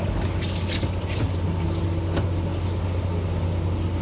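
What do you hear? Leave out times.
Charter fishing boat's engine running steadily, a constant low hum, with scattered light clicks and knocks on deck.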